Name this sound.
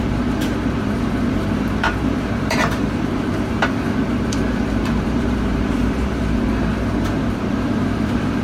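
spoon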